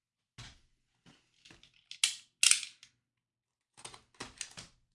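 Trading card packaging being handled and opened: scattered sharp clicks and crinkling snaps of cardboard and plastic wrapper, with two loud snaps a little under halfway through.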